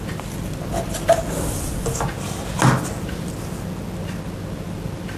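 A sheet of paper and a wooden ruler being handled on a table: two light knocks, the louder about three seconds in, with a soft paper slide between them and a few faint ticks.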